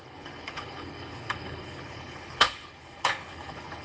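Sharp clicks and knocks of parts being taken off and handled on an induction cooktop under repair, over a low steady hum. They are scattered, with two louder knocks a little past halfway, under a second apart.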